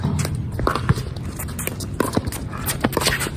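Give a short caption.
Pickleball rally: paddles hitting a hard plastic pickleball.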